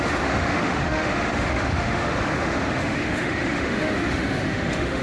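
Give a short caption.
Niagara Falls' waterfall: a steady, unbroken rush of falling water, an even low rumble with no pauses.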